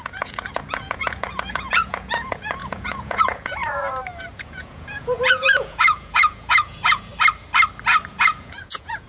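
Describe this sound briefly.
Puppy yipping: a quick run of short high-pitched yips.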